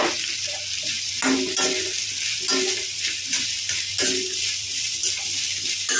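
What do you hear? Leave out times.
Chopped onions, garlic, ginger and green chillies sizzling in oil in a kadhai while a steel spatula stirs them, scraping and knocking against the pan.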